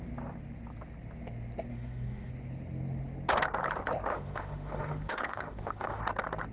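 Skateboard wheels rolling on concrete with a steady low rumble, then, about halfway through, a run of sharp clacks and knocks from the board hitting the ground, the two loudest about two seconds apart.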